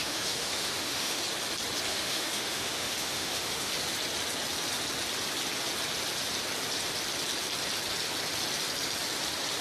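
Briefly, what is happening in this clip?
Steady rain falling on broad, glossy anthurium leaves: a continuous hiss dotted with many small drop ticks.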